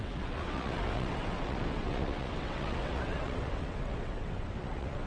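Steady roar of rushing water from a waterfall.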